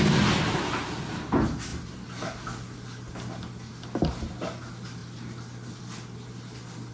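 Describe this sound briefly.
Handling noise as an acrylic snake enclosure is put back into a plastic rack tub.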